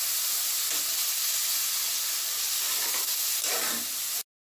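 Roasted vermicelli sizzling in a hot frying pan as the sugar and water just added to it are stirred in with a metal spatula, with two sharper scrapes, about a second in and near the end. The sound cuts off suddenly shortly before the end.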